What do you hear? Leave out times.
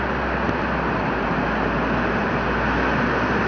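Steady rushing hiss of heavy rain and floodwater, with a car driving through the flooded street.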